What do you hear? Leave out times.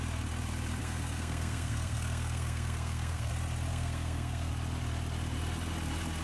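2007 Suzuki Bandit 1250's inline-four engine idling steadily.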